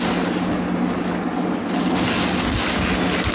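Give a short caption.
Thin plastic bags crinkling and rustling as hands pull them open inside a cardboard box, with scattered sharp crackles and clicks, over a steady low hum.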